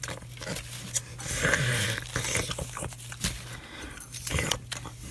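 Handling noise: paper cutouts and plush toys being moved by hand on carpet, giving irregular rustles, scrapes and small taps over a steady low hum.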